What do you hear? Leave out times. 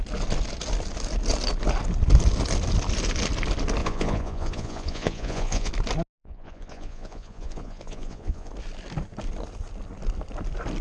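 Scott Genius 720 Plus mountain bike on a rocky descent.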